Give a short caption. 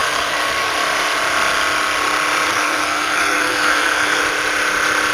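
Double-needle computerized quilting machine with a Pfaff sewing head stitching, a steady mechanical running.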